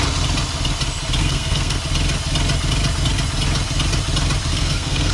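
1987 Ford F150's engine running steadily with an even, rapid low pulse, just fired up on a replacement carburetor that has no accelerator pump.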